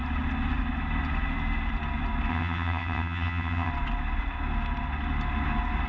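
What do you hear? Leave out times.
Engine of a small off-road vehicle running steadily while it drives slowly along a bumpy dirt track.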